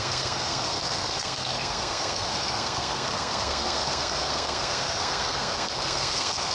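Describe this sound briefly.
Steady rushing of a flowing creek.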